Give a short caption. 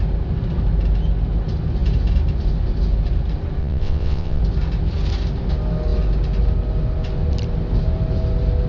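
Inside a TER regional train pulling out of the station: a steady low rumble of the carriage running over the track with a constant hum and a few light clicks.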